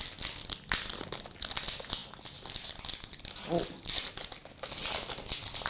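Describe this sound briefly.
Foil wrapper of a 2023-24 Marvel Annual trading card pack crinkling and tearing as it is pulled open by hand, a dense crackle with a few sharp ticks.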